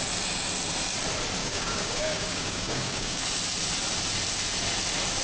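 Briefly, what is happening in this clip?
Robotic arc welding of steel trailer ramps: the welding arc gives a loud, steady hiss with spatter.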